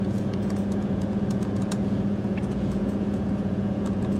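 Computer keyboard typing: faint, irregular key clicks as a word is typed, over a steady low hum.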